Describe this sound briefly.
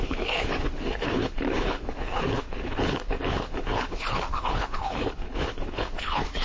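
Soft freezer frost being bitten and chewed close to the microphone: a dense, continuous run of crisp, crackly crunches.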